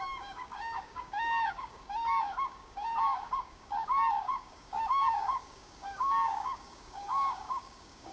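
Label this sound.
crane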